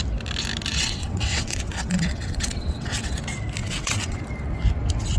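Hands pressing small pieces of styrofoam in among the dry, woody roots of a bare-root desert rose (adenium): scattered scraping, rustling and crackling, with one sharp click about four seconds in.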